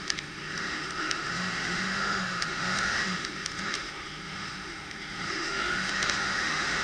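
Quad bike engine heard close up from on board while racing on a dirt track, its pitch rising and falling repeatedly as the rider accelerates and eases off. Wind rushes over the microphone, with scattered sharp clicks and knocks.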